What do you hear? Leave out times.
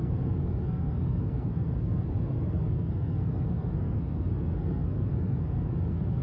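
Steady in-flight cabin noise of an Airbus A220-300: an even, deep rumble of airflow and its Pratt & Whitney PW1500G geared turbofan engines, heard from a window seat.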